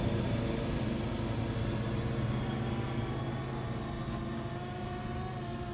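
DJI Phantom 3 Standard quadcopter's motors and propellers buzzing in flight, a steady hum with several pitches that slowly grows quieter as the drone moves away.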